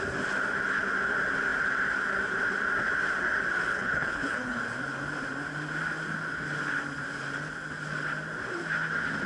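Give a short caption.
Jet ski running on the water, with a steady high rushing noise over the engine.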